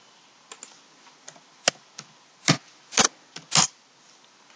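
Computer keyboard keys pressed one at a time, a handful of short sharp clicks at uneven spacing, the loudest four in the second half.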